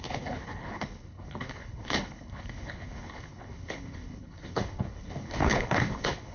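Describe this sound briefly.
Cardboard parcel being opened.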